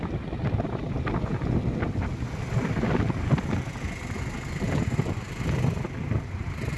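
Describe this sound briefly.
Wind rushing over the microphone of a moving motorcycle, a loud, steady, deep rush with the bike's engine and road noise underneath.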